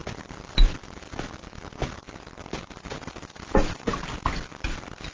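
Scattered clinks and knocks of tableware as soup is served: a ladle and spoons against ceramic bowls and dishes, the sharpest about half a second in and about three and a half seconds in.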